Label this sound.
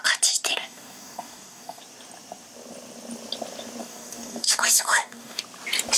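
whisper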